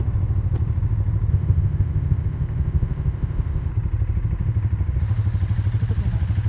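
KTM 1290 Super Duke R V-twin engine idling at low revs, a steady low rumble with an even pulsing beat.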